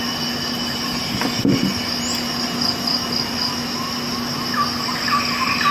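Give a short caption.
Crickets chirring steadily throughout, with a few sharp metallic clicks from multi-tool implements and small scissors being opened and handled.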